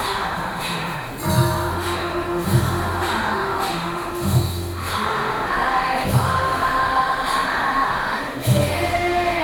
Mengjia Longshan Temple, Taipei City - chanting
walking around in the Temple, hundreds of old woman are sitting in the temple chanting together, Sony PCM D50 + Soundman OKM II
萬華區 (Wanhua District), 台北市 (Taipei City), 中華民國, 25 May 2013, ~09:00